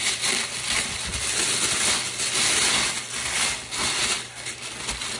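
Tissue paper rustling and crinkling as it is unfolded by hand from around a leather bag, with a sharper crackle about half a second in.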